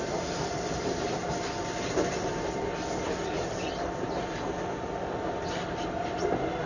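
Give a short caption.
Singapore MRT train heard from inside the carriage while running: a steady rumble of wheels on rail with a faint motor whine that slowly shifts in pitch.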